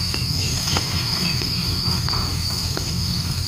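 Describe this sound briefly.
Insects chirring, a steady high even tone, over a low steady rumble, with faint ticks scattered throughout.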